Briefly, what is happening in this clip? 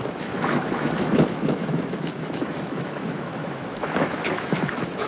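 A film fight-scene scuffle: bodies struggling on the ground with an irregular run of thuds and blows.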